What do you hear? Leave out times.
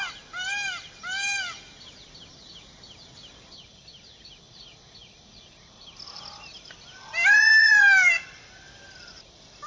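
Male Indian peafowl (peacock) calling: a run of about six short calls that rise and fall in pitch.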